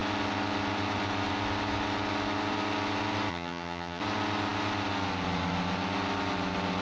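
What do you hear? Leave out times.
Paramotor engine and propeller running steadily in flight, with a rush of air.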